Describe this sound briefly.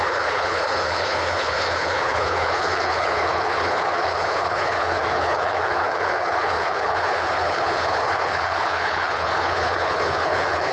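Airbus A400M Atlas's four TP400 turboprop engines running with propellers turning as the aircraft taxis slowly. The sound is a steady, even drone: a deep hum under a broad rushing hiss.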